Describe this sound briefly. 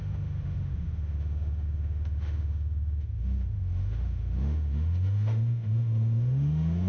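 Off-road 4x4's engine running at low revs and working steadily.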